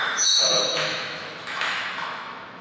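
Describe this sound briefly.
A table tennis ball being struck by paddles and bouncing on the table in several short rallies: quick runs of sharp pings and clicks, broken by pauses between points.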